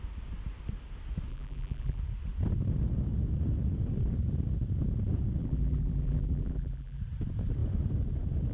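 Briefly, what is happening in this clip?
Wind rushing over an action camera's microphone in paraglider flight.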